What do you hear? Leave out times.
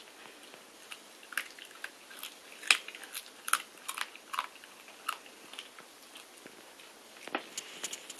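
Siberian husky puppy gnawing a dried salmon skin chew: faint, irregular crunches and clicks of teeth on the hard treat.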